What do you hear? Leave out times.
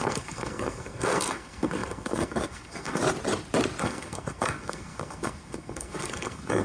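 Plastic packaging strapping band strips being handled and tucked through a woven bag, crinkling and scraping with irregular sharp clicks.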